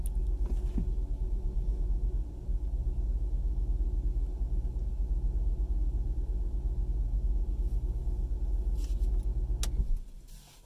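Car engine idling, heard from inside the cabin as a steady low hum, which cuts off suddenly near the end with a few faint clicks just before.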